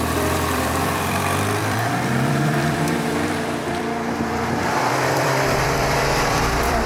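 Ferrari California's front-mounted 4.3-litre V8 engine accelerating: its pitch climbs, drops about three and a half seconds in, and the engine gets louder toward the end.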